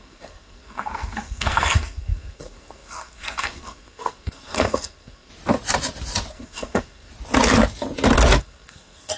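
Aluminium foil crinkling as it is peeled back off a hot metal baking tray, among clinks and scrapes of the tray being handled. Two heavy knocks about seven to eight seconds in are the loudest sounds.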